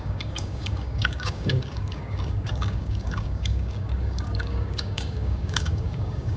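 A baby macaque biting and chewing a biscuit: faint, irregular little crunches and clicks.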